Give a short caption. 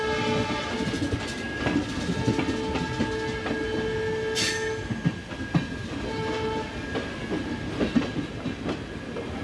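Two passenger trains running side by side on parallel tracks: steady running rumble and wheels clattering over rail joints, with a few sharp knocks.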